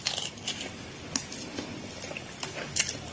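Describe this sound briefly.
A person eating by hand: faint, irregular mouth smacks and clicks of chewing and biting into food.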